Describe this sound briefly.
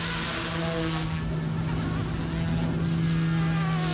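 OMPHOBBY M2 electric RC helicopter in flight: a steady motor-and-rotor whine with higher tones that slide up and down in pitch, and repeated rushes of rotor-blade noise that swell and fade as it manoeuvres.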